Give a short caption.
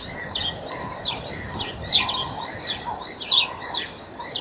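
Outdoor birdsong.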